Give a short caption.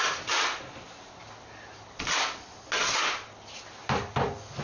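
Steel plastering trowel scraping across a ceiling patch, about a dozen quick strokes of varying length with a couple of short pauses: a coat of plaster being spread and scraped back smooth.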